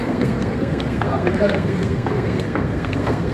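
Low background of faint, indistinct voices with a few small clicks and taps.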